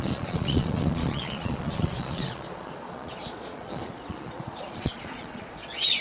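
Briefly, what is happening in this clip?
Many caged pet birds, budgerigars among them, chirping and chattering together.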